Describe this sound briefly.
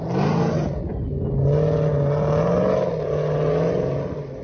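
Rally-raid pickup's race engine revving as it drives over sand dunes, its pitch rising and falling repeatedly, with wind buffeting the microphone.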